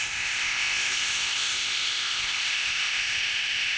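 The end of a wooden board being sanded against the spinning abrasive disc of an SIP 12-inch induction-motor disc sander. It makes a loud, steady grinding hiss that cuts off abruptly near the end as the wood leaves the disc.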